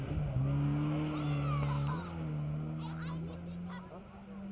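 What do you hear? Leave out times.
BMW E30 3 Series rally car's engine. The revs fall as it comes down the lane.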